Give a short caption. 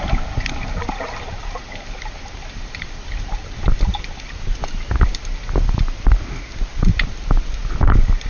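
Underwater sound heard through a camera housing on a dive: scattered clicks and crackles with shifting water noise.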